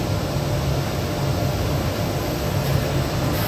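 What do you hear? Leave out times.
Steady low roar of a running rotary drum carbonization furnace, its bottom-chamber burner fire burning the furnace's own recycled gas.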